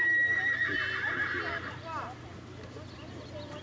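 A horse whinnies: one long, high, wavering call held for nearly two seconds, ending in a falling sweep.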